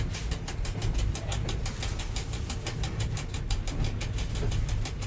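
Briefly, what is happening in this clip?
Train running along the track, heard from inside the cab: a steady low rumble.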